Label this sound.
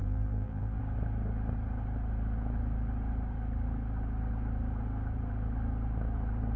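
engine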